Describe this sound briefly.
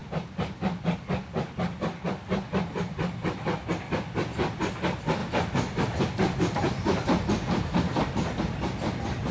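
Steam locomotive GWR 7820 Dinmore Manor, a two-cylinder Manor-class 4-6-0, passing at speed with a short goods train.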